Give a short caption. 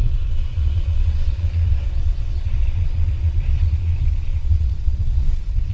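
Steady low rumble of wind buffeting and road noise on a camera mounted on the outside of a moving car.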